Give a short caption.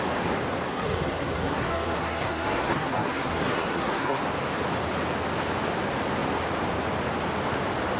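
Sea surf washing and breaking over the granite boulders of a rocky shore, waves striking at many points along the rocks and blending into one steady, unbroken wash with only slight swells in level.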